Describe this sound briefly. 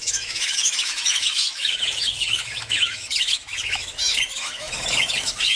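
A large flock of spangle budgerigars chattering and squawking all at once: a dense, unbroken din of overlapping chirps and screeches.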